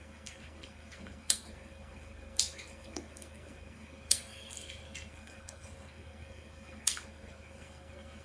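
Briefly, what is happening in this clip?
Chewing sour, not fully ripe green mango slices up close: sharp wet crunches and mouth clicks, about six in all, spread out over a faint steady hum.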